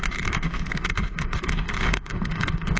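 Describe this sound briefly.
Steady rumble and rattle of a dog-pulled wheeled rig running fast over a rough dirt trail, heard through an action camera clamped to its handlebars, with many small knocks and clicks throughout.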